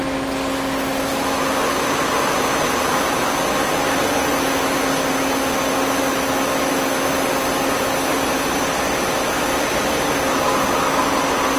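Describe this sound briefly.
MTI RM-1 friction stir welding machine running steadily during a steel butt weld.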